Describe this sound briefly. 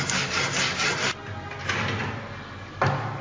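A stiff wooden-handled brush scrubbing a rusty kukri blade in a tray of liquid, in rapid, even back-and-forth strokes.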